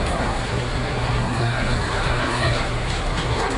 豐東黃昏市場, Fengyuan Dist., Taichung City - dusk market
Walking in the dusk market, Traffic sound, Binaural recordings, Sony PCM D100+ Soundman OKM II